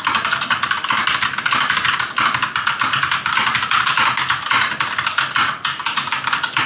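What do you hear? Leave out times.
Typing on a keyboard: rapid, continuous keystroke clicks with a few brief pauses.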